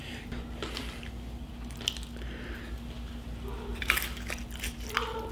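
Close-miked eating sounds: wet chewing and biting, with crackly crunches from crisp food, clustered a little after three and a half seconds in. A steady low hum sits underneath.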